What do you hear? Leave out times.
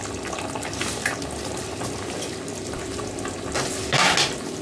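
A spoon stirring a simmering stew in a metal cooking pot.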